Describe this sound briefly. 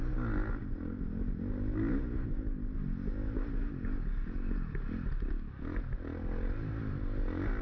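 Off-road dirt bike engine revving up and down continuously as the bike is ridden hard over rough trail, with clattering and scraping from the bike and ground, heard close from a helmet camera.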